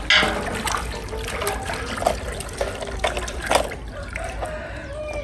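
A baby macaque pawing at and jumping around a plastic toy alligator on a sandy concrete yard: scattered scuffs and light knocks, with one sharp knock a little under half a second in.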